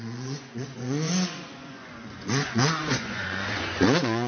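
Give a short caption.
Yamaha YZ125 two-stroke dirt bike revving hard and shifting through the gears, its pitch climbing and dropping again and again as it rides past.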